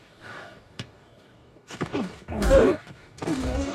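Fight scuffle: a sharp click about a second in, then a heavy thump and loud gasping, grunting cries of effort as a man is knocked to the ground.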